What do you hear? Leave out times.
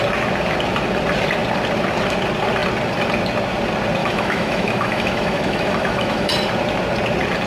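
Hot oil sizzling steadily in a frying pan with two metal kembang loyang rosette molds heating in it, over an even rushing noise.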